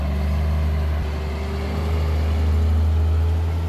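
Scania semi-truck's diesel engine running in a steady low drone as the truck crawls through deep mud.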